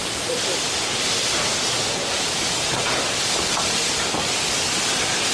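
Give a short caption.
Steady hiss of steam from narrow-gauge 2-6-2T steam locomotives standing with the train, with a few faint clicks.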